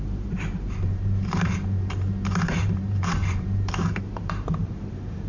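Small knife chopping on a miniature wooden cutting board, cutting tiny pieces of garlic and then green onion: irregular sharp taps, roughly one to two a second, over a steady low hum.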